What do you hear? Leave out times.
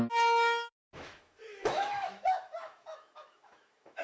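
Air horns blasting at full volume: four short high-pitched blasts.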